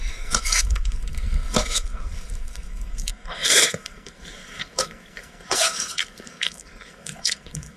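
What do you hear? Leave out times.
A person eating a meal of rice and chicken curry: irregular chewing and crunching with sharp clicks and smacks.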